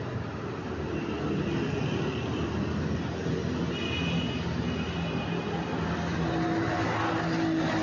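Street traffic: motor vehicle engines running, with one passing close and loudest about seven and a half seconds in.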